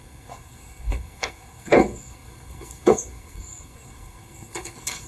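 A handful of light, scattered knocks and clicks of tools or metal parts being handled, the sharpest about one and a half seconds in.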